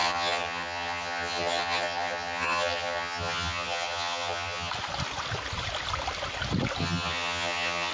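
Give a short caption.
Stream water running steadily over rocks, with a few sharp knocks and clicks scattered through it.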